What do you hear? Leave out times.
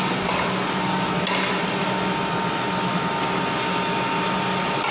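Paper wipe rubbing and being handled around a flywheel meat slicer's blade and guard.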